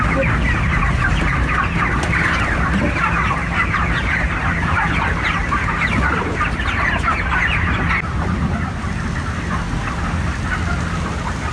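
A large flock of 32-day-old broiler chickens: a dense chorus of cheeping and clucking from many birds at once, which grows softer about seven and a half seconds in.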